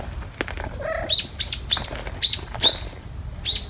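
A bird calling with a run of sharp, high chirps, each dropping in pitch, about six in two and a half seconds. Just before them, a cat gives a short mew.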